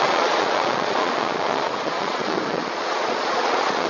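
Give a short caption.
Pacific Ocean surf washing over a rocky shore in a continuous rush, swelling a little louder as waves break and surge through the rocks.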